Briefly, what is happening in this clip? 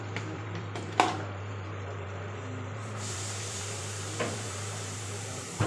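Kitchen background.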